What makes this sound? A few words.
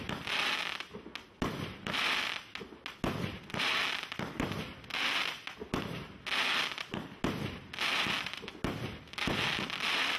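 firework cake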